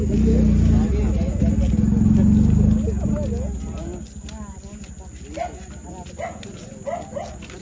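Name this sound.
voices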